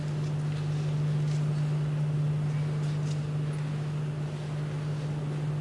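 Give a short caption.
A steady low mechanical hum at one fixed pitch, unchanging throughout.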